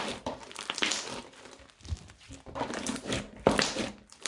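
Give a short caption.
Crunchy slime packed with small foam beads crackling and squelching as it is worked.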